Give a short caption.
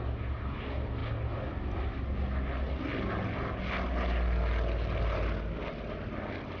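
Avro Anson 19's twin Armstrong Siddeley Cheetah radial engines running in flight.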